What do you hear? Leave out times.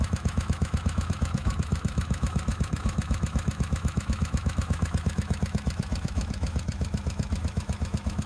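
Clinton 700-A1 single-cylinder air-cooled small engine running steadily, its exhaust pulses coming in a fast, even rhythm.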